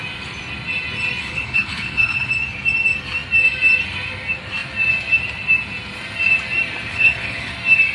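Loaded covered hopper cars of a freight grain train rolling past, with a high-pitched squeal from the steel wheels that comes and goes in short pulses over a steady rumble.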